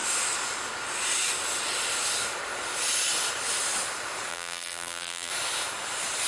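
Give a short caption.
Small industrial steam locomotives working slowly past in a coupled line.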